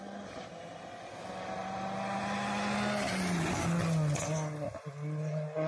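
Rally car at full throttle approaching and passing close on a loose gravel road. The engine note is held high and grows louder, with gravel and dust rushing from the tyres as it goes by about two and a half to three and a half seconds in. The note steps down about two and a half seconds in, lifts briefly near the end and climbs again, then cuts off suddenly.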